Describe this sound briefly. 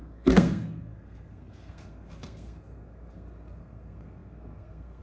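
Visor of a Shoei X-Spirit 3 motorcycle helmet being flipped open and snapped shut by hand, its plastic shield clacking against its detents and the shell.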